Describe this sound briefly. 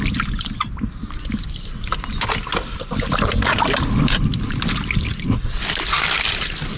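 Hands and feet squelching and sloshing in shallow muddy water while groping for fish in the mud, with scattered sharp splashes and slaps.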